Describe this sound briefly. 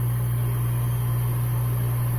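Small radial compressor (regenerative side-channel blower) running steadily, a constant low hum with a light airy hiss over it.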